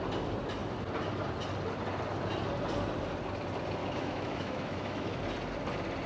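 Tea-processing machinery running: a steady mechanical din with light, irregular clicking and rattling.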